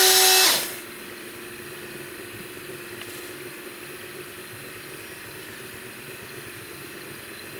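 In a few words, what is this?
CNC machine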